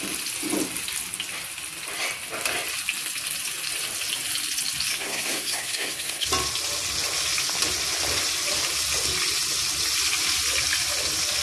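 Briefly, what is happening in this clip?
Food sizzling in hot oil in a metal wok while a metal spatula stirs it, with scattered clicks and scrapes of the spatula on the pan.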